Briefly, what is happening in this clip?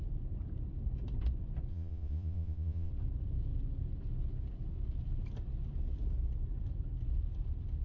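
A car driving, heard from inside the cabin: a steady low rumble of road and engine noise, with scattered light clicks and ticks.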